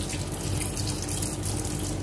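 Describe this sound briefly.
Kitchen tap running steadily into a sink as charred ginger is washed clean.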